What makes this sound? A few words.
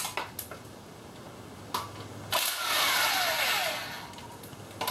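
impact wrench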